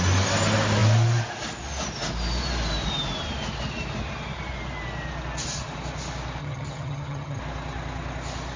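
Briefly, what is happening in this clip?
Semi-truck diesel engine revving hard during a rear-tyre burnout.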